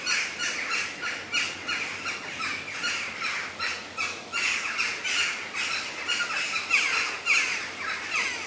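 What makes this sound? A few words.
bird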